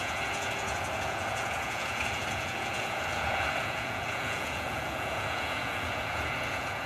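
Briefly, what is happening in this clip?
John Deere 7530 tractor running steadily while pulling a Massey Ferguson 185 small square baler that is baling hay, the machinery growing gradually louder as it comes closer.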